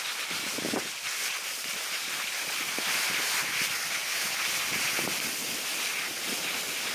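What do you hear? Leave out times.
Skis hissing over groomed snow, with wind rushing across the microphone of a moving skier. Brief louder scrapes come now and then.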